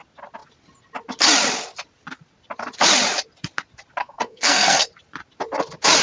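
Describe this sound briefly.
Cordless drill-driver spinning in about six short bursts as it backs the bolts out of an e-bike hub motor.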